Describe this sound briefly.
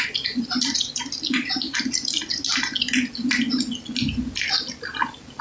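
A cat eating raw meat: a quick run of faint, wet chewing clicks and smacks.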